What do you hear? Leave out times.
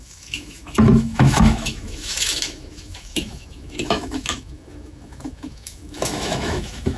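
Screwdriver prying at the rim of a metal Flex Seal can to work its press-on lid loose: scattered metal clicks and knocks with faint scraping in between, until the lid comes off.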